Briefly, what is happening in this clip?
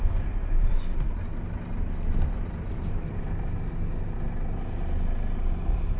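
Scania OmniLink single-deck bus driving, heard from inside the passenger saloon: a steady low drone of diesel engine and road noise.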